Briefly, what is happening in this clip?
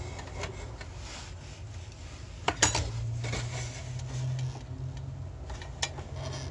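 Small hard clicks and taps as an HP LaserJet P1102's plastic pickup roller and its clip are pried with a pick and worked off the shaft by hand.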